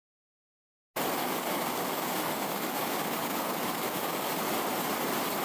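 After about a second of silence, a steady static-like hiss of even noise starts abruptly and holds unchanged.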